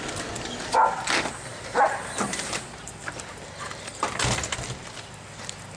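Dog barking twice, about a second apart, at a balloon that scares it.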